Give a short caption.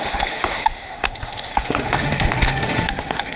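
Scuba diver breathing through a regulator, heard underwater: long gurgling rushes of exhaled bubbles with quieter gaps between breaths.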